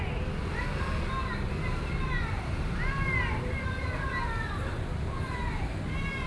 Zhonghua St., Luzhou Dist., New Taipei City - Selling sound
In front the fruit shop, Selling sound, Traffic Noise, Binaural recordings, Sony PCM D50 + Soundman OKM II